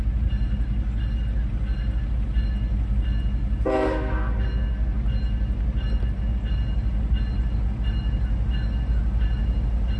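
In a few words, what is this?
crossing bell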